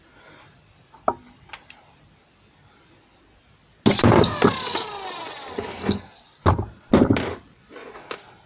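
Bare brushed DC scooter motor run straight off a battery: it kicks in suddenly, then its whine falls steadily in pitch as it winds down once power is removed. Two more short bursts of the motor follow near the end. A few light clicks of the wire touching the terminal come first.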